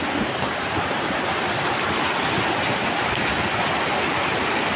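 Steady rain falling, an even hiss with one small tick a little past three seconds in.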